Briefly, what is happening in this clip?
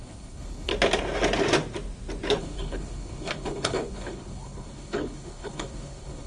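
A VHS cassette pushed into a VCR's slot and the deck's loading mechanism taking it in.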